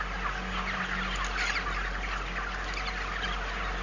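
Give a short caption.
Dense, continuous chorus of cheeping and clucking from a shed of tens of thousands of young broiler chickens, a few weeks old, over a steady low hum.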